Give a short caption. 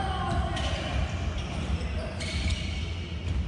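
Basketball bouncing on a hardwood gym floor during play, with scattered thuds and players' calls echoing in the large hall.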